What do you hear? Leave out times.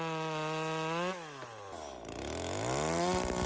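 Small two-stroke top-handle chainsaws cutting through a log at full throttle.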